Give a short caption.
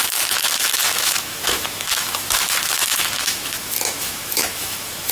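Hands handling crinkly plastic packaging in two long stretches of crinkling, with scattered sharp snips and clicks in between as scissors cut through burlap.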